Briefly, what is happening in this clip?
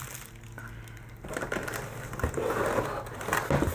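Cardboard packaging being handled inside a box: irregular rustling and scraping with a few light knocks as hands lift and move the inner cardboard pieces.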